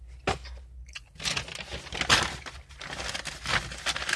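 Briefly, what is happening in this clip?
Paper fast-food packaging being handled.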